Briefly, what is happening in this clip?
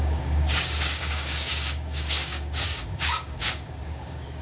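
Pressurised spray hissing in bursts.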